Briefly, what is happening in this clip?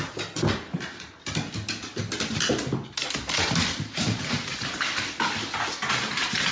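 A stocky dog going down hardwood stairs, its claws clicking and paws knocking irregularly on the wooden steps.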